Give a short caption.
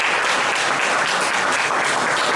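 Audience applauding, a dense, steady patter of many hands clapping without a break.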